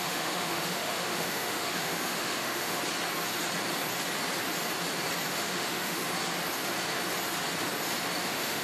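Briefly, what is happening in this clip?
Automatic pocket envelope making machine running steadily: a continuous, even mechanical noise with a few faint high steady tones in it.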